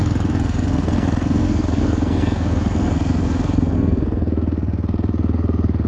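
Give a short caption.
Dirt bike engine running while it is ridden.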